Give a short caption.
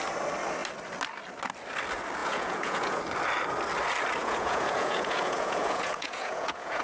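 Skateboard wheels rolling on smooth concrete, broken by several sharp board clacks from pops and landings.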